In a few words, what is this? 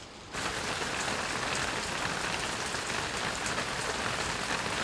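rain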